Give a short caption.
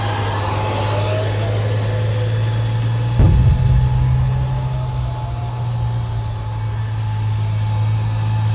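Radio-controlled model M1 Abrams tank running through snow.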